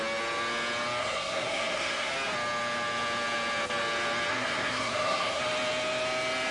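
Benetton's Renault V10 Formula 1 engine at high revs, heard from the onboard camera. Its pitch climbs slowly as the car accelerates, steps down briefly at an upshift about two seconds in, and drops again near the end.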